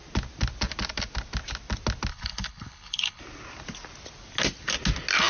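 Small plastic ink cube (Altenew mini ink pad) being tapped rapidly onto a clear photopolymer stamp to ink it, light clicks at about six taps a second for the first couple of seconds. Near the end come a few louder clicks and a short rustle as the ink pad is handled.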